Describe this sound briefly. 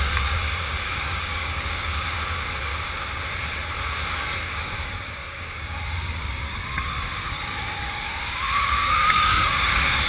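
Rushing wind over the camera's microphone in fast flight under a speed-flying wing: a steady rush with a low buffeting rumble.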